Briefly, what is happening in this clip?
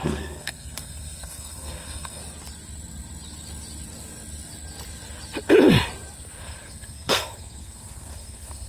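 Chicken calls.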